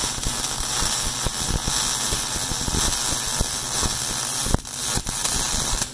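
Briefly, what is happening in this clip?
Electric arc welding.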